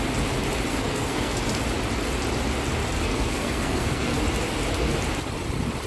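Steady rain falling on a wet cobbled street, a dense hiss with scattered drop ticks. About five seconds in it turns a little softer and duller.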